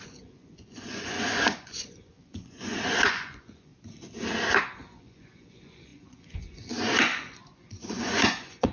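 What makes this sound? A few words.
kinetic sand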